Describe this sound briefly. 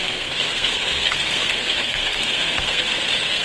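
Steady, even hiss like light rain.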